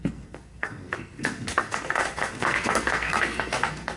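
A small audience applauding: scattered claps start about a second in, thicken into brief applause, and stop just before the end.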